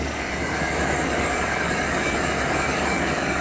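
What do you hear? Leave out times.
Truck-mounted borewell drilling rig running steadily, its engine and compressed air drilling and blowing rock cuttings and dust out of the borehole.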